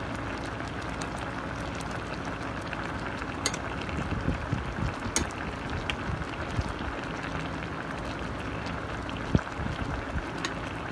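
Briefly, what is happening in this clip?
Chicken adobo boiling in its soy-sauce liquid in a stainless steel pot: a steady bubbling with a few sharp pops scattered through it.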